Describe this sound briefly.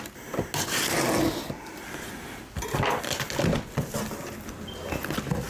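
Cardboard box being opened by hand: the flaps scrape and rub against each other and the packing inside, with scattered knocks and taps on the cardboard.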